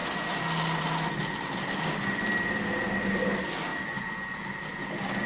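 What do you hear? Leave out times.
Thermomix TM6 with its cutter attachment running in thin-slicing mode: the motor whirs steadily with a high whine.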